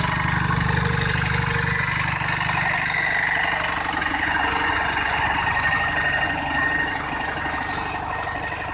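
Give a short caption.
Captain mini tractor's diesel engine running steadily under load while it pulls a plough through the soil, growing louder and easing off now and then.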